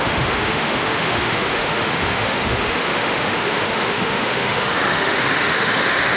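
Floodwater running off a road's edge into a flooded field: a steady rushing, a little louder and hissier from about five seconds in.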